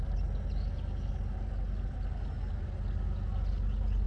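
A river taxi boat's engine running steadily under way, a deep, even drone heard from on board.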